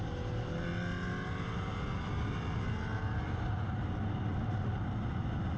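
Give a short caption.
Motorcycle engine running under way, its pitch rising several times as it accelerates through the gears, over a steady rush of wind and road noise.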